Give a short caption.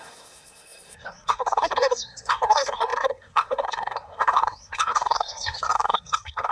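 A string of farm animal calls.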